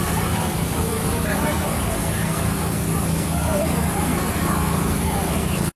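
A crowd's voices calling out over a steady low engine hum from a vehicle running idle close to the microphone.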